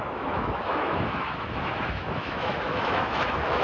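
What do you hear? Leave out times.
Jet noise from Blue Angels F/A-18 Super Hornets flying overhead in a four-jet diamond formation, a loud steady rushing sound.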